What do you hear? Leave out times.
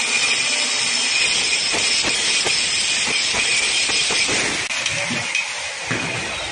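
Electric angle grinder running, its disc grinding a metal workpiece held in a lathe chuck: a steady high whine over harsh grinding noise.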